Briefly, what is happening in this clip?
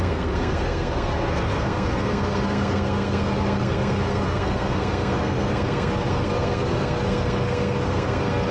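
Leyland 501 six-cylinder diesel engine of a Bristol VR double-decker bus running under way, heard from inside the upper deck along with road noise.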